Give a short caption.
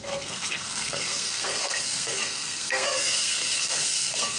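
Butter and minced garlic sizzling in a cast iron skillet.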